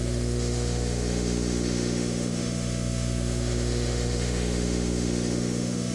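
Steady electrical hum, a stack of even low tones, with an even hiss above it from a 7018 stick-welding arc burning along an overhead fillet weld.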